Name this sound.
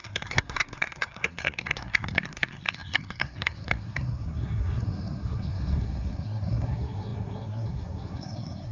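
applause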